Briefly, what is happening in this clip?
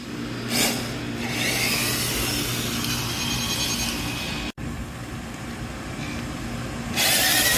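Traxxas TRX-4 Sport RC crawler's electric motor and drivetrain whining as it drives and crawls over concrete, rising and falling with the throttle.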